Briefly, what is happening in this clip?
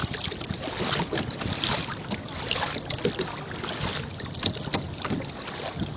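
Water splashing and slapping against the bow of a canoe moving through choppy water: a continuous dense crackle of small splashes, with wind buffeting the microphone.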